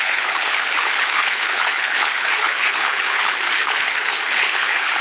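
Audience applauding steadily: a hall full of hands clapping at an even level.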